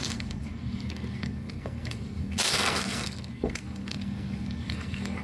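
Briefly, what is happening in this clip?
Close-up chewing and mouth noises: scattered short wet clicks and smacks.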